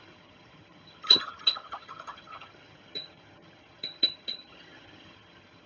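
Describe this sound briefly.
Small glassy clinks of painting tools knocking against glass.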